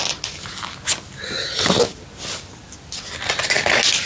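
Glossy magazine pages rustling and crinkling as a page is handled and turned, with a few light clicks and a louder burst of crackling near the end.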